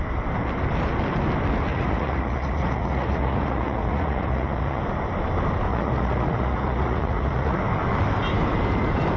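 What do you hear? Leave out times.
Loud, steady rumbling wind on the microphone mixed with the noise of moving road traffic.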